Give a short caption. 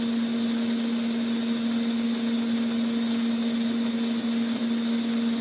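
TIG welding arc burning steadily on a tube joint turning on a rotary positioner: an even hiss with a constant low hum under it, unbroken throughout.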